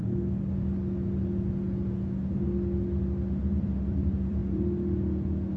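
A steady low hum, with a higher tone that fades in and out every couple of seconds above it.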